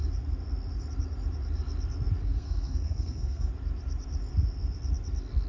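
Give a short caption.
Wind buffeting the microphone in a gusty low rumble. Over it, insects chirp in short, repeated trills, and a thin, steady high whine runs throughout.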